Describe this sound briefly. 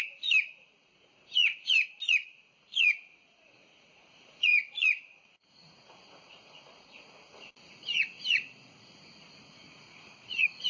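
Domestic chicks peeping.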